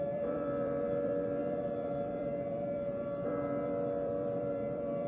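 Mock emergency-alert siren: a loud, steady chord of tones that steps to a different pitch about every three seconds, warning of a nuclear attack.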